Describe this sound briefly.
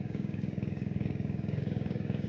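A small engine running steadily at one constant speed, an even hum that holds the same pitch throughout.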